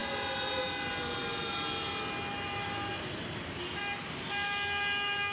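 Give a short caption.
A siren holds a steady tone.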